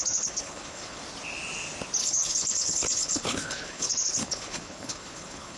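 Small birds chirping outdoors: three quick high-pitched trills, with a short steady whistle and a rising whistled note between them, and a few faint clicks.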